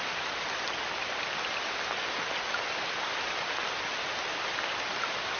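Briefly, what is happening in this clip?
Steady rain falling in a forest: an even hiss with individual drops ticking sharply here and there.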